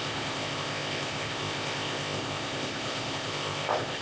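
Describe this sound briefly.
Shop vac running steadily, its hose nozzle sucking dust off a commercial refrigerator's condenser coil, with a few light ticks.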